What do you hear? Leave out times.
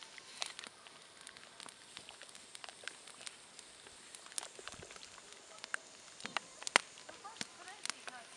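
A metal ladle knocking and scraping against a cast-iron pot as it stirs thick boiling porridge.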